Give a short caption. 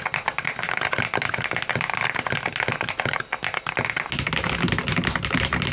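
Fast, continuous typing on a compact purple mechanical keyboard, a dense stream of key clicks.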